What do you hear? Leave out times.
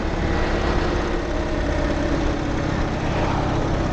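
Indian Chief Vintage motorcycle's V-twin engine running steadily while cruising at road speed, mixed with continuous wind and road rush.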